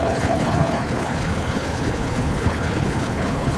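Steady low rumble of a car engine idling, heard from inside the cabin, with a faint high steady tone held for about a second near the start.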